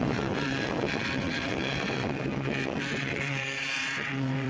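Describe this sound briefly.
A motor running steadily, its low hum fading in and out, under a rough rushing noise of wind on the microphone.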